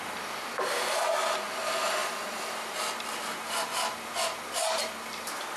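Metal putty knife scraping along the edge of a wooden board, smoothing squeezed-out epoxy into the joint: a tap and a longer scrape about half a second in, then a run of short scrapes, the strongest about four and a half seconds in.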